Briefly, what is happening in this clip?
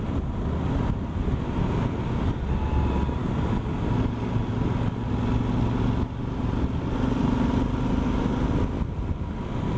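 Yamaha Super Ténéré adventure motorcycle riding at road speed: steady wind rush over the camera microphone, with the 1200 cc parallel-twin engine running beneath it and a thin steady whine.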